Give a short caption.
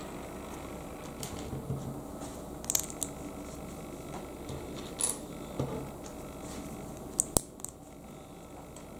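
Small plastic Lego pieces clicking and clattering as they are handled and pressed together, in scattered sharp clicks.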